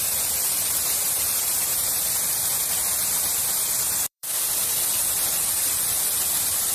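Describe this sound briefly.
Water falling in many thin streams down a rock-faced wall fountain.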